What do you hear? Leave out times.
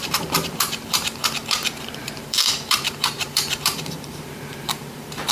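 Small hand carving blade shaving and scraping hard tagua nut (vegetable ivory), in quick, sharp strokes that come in irregular clusters with short pauses between.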